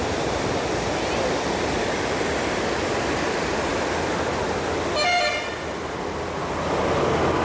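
Steady rush of a waterfall cascading down rock steps, with a single short vehicle horn toot about four and a half seconds in and road traffic growing louder near the end.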